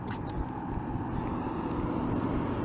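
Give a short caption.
Road traffic: a car passing on the road.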